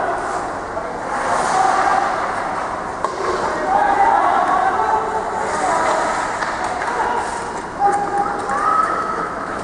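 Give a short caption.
Indoor ice hockey rink during play: unintelligible voices of players and spectators echoing in the hall, with scattered knocks and scrapes from sticks, puck and skates.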